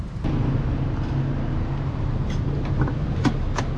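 Steady low hum of car engines in street traffic, with a few sharp clicks near the end as a car's rear door is opened.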